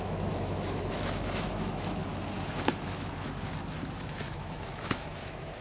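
Plastic wrapping crinkling and rustling as it is pulled off a new saddlebag, with a couple of sharp ticks, one about two and a half seconds in and another a couple of seconds later.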